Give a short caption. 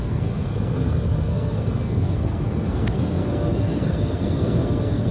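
Car wash air dryers blowing on the car, a steady loud rush of air heard from inside the car's cabin.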